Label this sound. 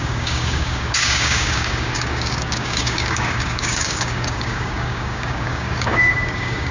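keys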